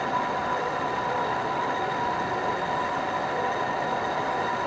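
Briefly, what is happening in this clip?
Metal lathe running with a steady whine while a ground radius cutting tool turns rounded grooves into a spinning metal rod.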